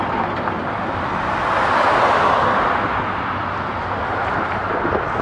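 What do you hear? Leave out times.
Cars passing on a two-lane highway bridge, each one swelling and fading as it goes by.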